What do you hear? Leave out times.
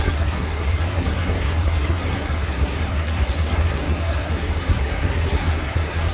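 Steady low drone of a 1986 Fleetwood Southwind motorhome's engine and road noise, heard from inside the cab while it drives along.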